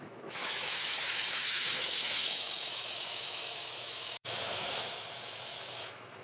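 Steady loud hiss of a hot-water carpet extraction machine's rotary cleaning tool and vacuum hose, air and water rushing through the line. It starts about half a second in, cuts out for an instant a little past halfway, resumes, and drops away about a second before the end.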